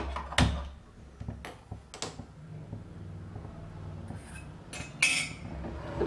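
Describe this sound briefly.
Metal kitchen utensils and pans clinking and knocking.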